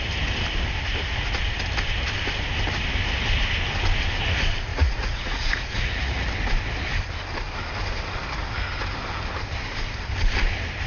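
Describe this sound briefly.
Wind buffeting the camera microphone in a steady low rumble while a windsurf board planes over chop.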